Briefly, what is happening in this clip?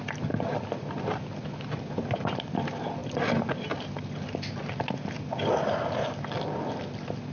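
Close-miked eating: chewing, biting and wet mouth clicks as rice and green hariyali chicken curry are eaten by hand.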